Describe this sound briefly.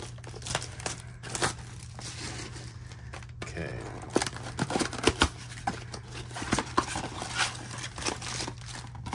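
Plastic and foil wrapping crinkling and tearing as a Topps Chrome blaster box of trading cards is opened and its packs are handled.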